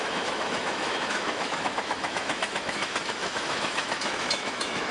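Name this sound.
freight train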